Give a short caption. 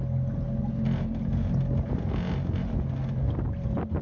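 Strong gusting wind buffeting the microphone.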